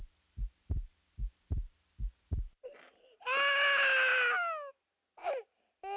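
A heartbeat, steady double thumps a little more than once a second, stops about two seconds in. Then a baby cries: a long wail that falls in pitch at its end, a short sob, and another wail.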